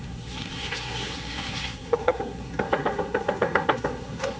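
Liquid mixture poured from a metal mixing bowl into a slow cooker, then about two seconds in a quick run of about a dozen ringing knocks on the metal bowl, about six a second, knocking the last of it out.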